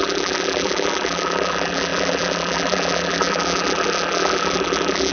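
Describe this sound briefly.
Tecumseh 4.5 HP single-cylinder four-stroke small engine running steadily, fed through a GEET fuel processor on a mix given as about 75% water and 25% gasoline.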